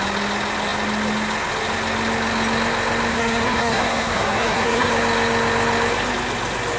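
Truck-mounted crane's engine running steadily, with a held hum that steps up in pitch about half a second in.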